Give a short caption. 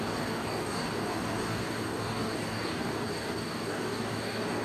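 Blown-film extrusion line with an inline two-colour flexographic printer running at speed: a steady machinery drone with a low hum and a thin, steady high whine.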